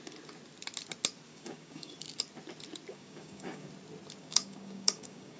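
Fingers picking at the top of a small plastic setting spray bottle while trying to open it: scattered light plastic clicks and scratches, with a few sharper ticks.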